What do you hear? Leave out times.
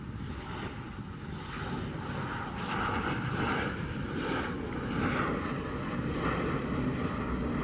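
Jet engines of a large twin-engined business jet rolling out after landing.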